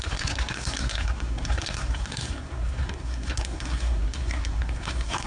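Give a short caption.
Plastic bag of shredded mozzarella cheese crinkling as it is held and dug into.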